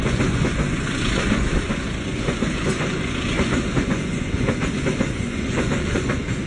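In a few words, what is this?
freight train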